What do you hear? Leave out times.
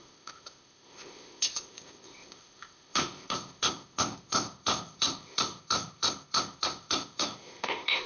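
Blacksmith's hand hammer striking hot iron on an anvil, forging a hasp strap's rolled eye around a drift pin. A handful of blows comes first.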